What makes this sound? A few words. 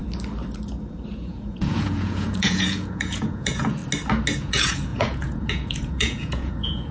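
fork and plate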